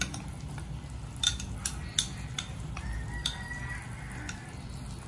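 Fried king oyster mushroom pieces tipped from a ceramic bowl into a metal wok of sauce, with scattered light clinks and taps of the bowl and wooden chopsticks against the wok over a low steady hum.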